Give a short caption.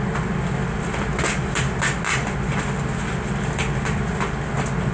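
Scissors snipping through a parcel's plastic mailer wrapping.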